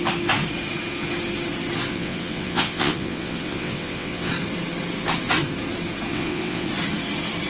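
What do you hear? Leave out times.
Woodworking machinery running steadily.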